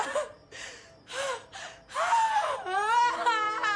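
A woman crying hysterically: short gasping sobs in the first two seconds, then a long wavering wail from about two seconds in.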